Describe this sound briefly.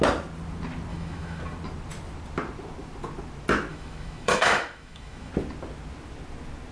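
Sharp clacks of fabric-cutting tools, a rotary cutter and scissors, being handled and set down against a glass cutting board and metal ruler.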